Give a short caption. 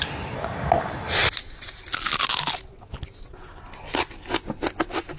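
Close-up crunching and chewing of fresh lettuce wraps.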